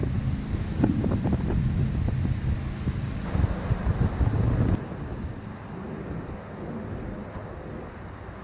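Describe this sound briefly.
Wind buffeting the microphone over the steady drone of a moving tour boat's engine and the rush of water along its hull.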